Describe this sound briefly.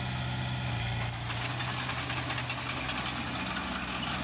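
Small crawler bulldozer's diesel engine running steadily while the machine pushes loose soil with its blade, with fine clatter from the steel tracks. The engine note dips briefly a few times as the load changes.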